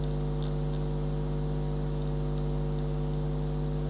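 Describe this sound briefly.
Steady low electrical hum with several fixed tones, running evenly throughout.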